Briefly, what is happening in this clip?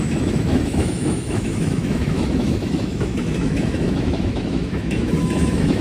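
Norfolk Southern freight train's cars rolling past: a steady rumble with wheel clatter and a few brief, faint high wheel squeals.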